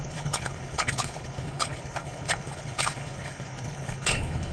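Raw chicken pieces being mixed by hand in a marinade in a stainless steel pot: irregular wet squelches and light knocks against the pot, about one or two a second, over a steady low hum.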